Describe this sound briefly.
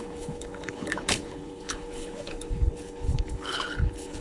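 Steady hum from the boat.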